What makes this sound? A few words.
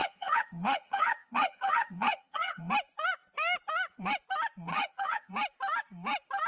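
goose honks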